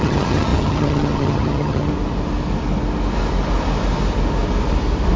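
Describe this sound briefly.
Passenger ferry under way at sea: a steady low engine rumble mixed with the rush of wind and water.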